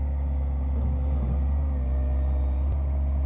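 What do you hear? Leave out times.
Diesel engines running steadily: an Avant 640 compact loader working its bucket through a manure heap, with a Lindner Lintrac tractor standing by with its engine running.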